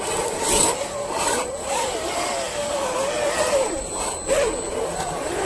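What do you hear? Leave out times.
Electric motor and gearbox of a scale RC crawler whining, the pitch rising and falling as the throttle is worked, with scattered scrapes and clicks of the tyres on rock and mud.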